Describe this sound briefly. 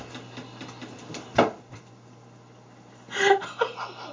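A man laughing hard, mostly breathy and held in.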